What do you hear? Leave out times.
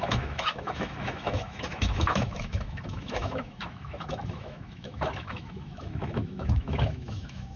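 Water slapping and lapping against a small fishing boat's hull, with scattered knocks and clatter on deck.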